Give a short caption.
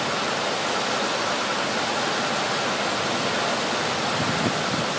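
Heavy rain pouring down in a steady, dense hiss.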